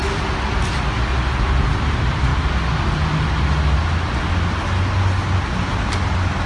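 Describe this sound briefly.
MBTA transit buses running at a busway.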